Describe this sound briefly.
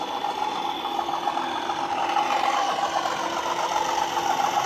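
Sound decoder in a model Class 37 diesel locomotive, playing through its small onboard speaker.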